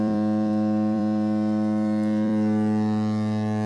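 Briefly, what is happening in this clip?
Cruise ship's horn sounding one long, loud, deep blast at a steady pitch.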